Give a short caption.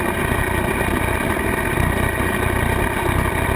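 Kubota tractor's diesel engine running steadily under load, driving a rotary cutter (bush hog) through the PTO while mowing grass.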